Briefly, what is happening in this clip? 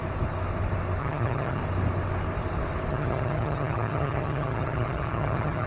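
Hotshot truck running, a steady low drone that holds without change.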